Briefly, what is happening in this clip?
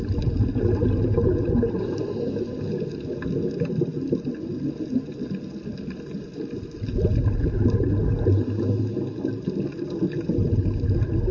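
Underwater ambience picked up by a submerged camera.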